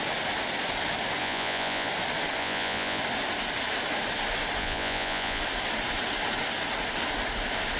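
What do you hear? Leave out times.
Waterfall: falling water rushing and splashing in a steady, dense wash of noise.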